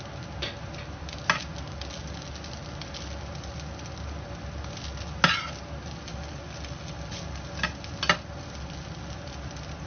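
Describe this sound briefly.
Fried rice stir-fried in a nonstick frying pan: a steady low sizzle over a low hum, broken by irregular scrapes and taps of a metal spatula against the pan.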